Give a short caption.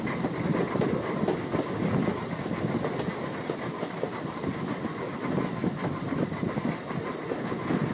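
A steam-hauled train running, heard from an open carriage window behind a 3F steam locomotive: the wheels clatter over the rail joints under a steady hiss of steam.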